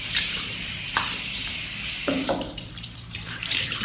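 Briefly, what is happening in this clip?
Bathroom sink tap running as a small towel is wetted under it, with a few splashes.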